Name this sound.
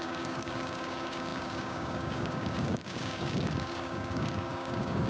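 electric motorbike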